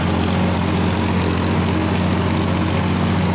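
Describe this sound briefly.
Valtra A950R tractor engine running steadily under load while it pulls a disc harrow through the soil.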